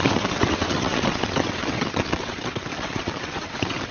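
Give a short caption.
Rain falling on a tent's fabric, heard from inside the tent.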